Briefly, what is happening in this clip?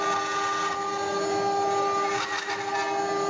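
CNC router's 800 W spindle running with a steady whine as its bit carves wood turning on a rotary axis. The cutting noise swells and eases as the bit works through the wood.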